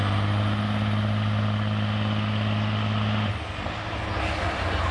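Semi truck's diesel engine held at a steady high rev, with a faint high turbo whistle over it. About three and a half seconds in the engine is let off and the whistle falls away, leaving a rougher, quieter rumble.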